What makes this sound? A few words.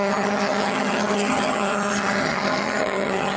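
stock car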